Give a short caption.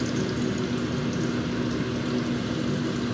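Oil sizzling steadily in a frying pan as sliced bananas shallow-fry.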